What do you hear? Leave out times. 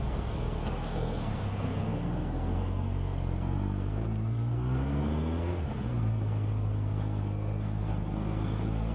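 Motor vehicle engines running in stopped traffic.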